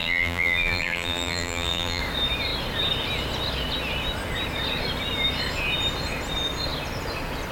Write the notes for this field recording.
I woke up in the morning, opened the window and recorded birds chorus.